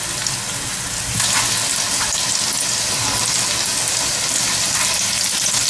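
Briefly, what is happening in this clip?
Broccoli patties shallow-frying in vegetable oil in a pan.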